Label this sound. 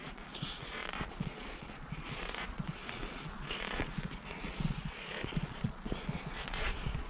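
footsteps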